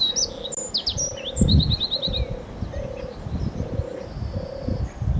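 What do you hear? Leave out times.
A frog calling.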